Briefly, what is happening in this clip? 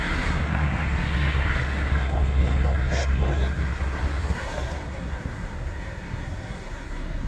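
Highway traffic.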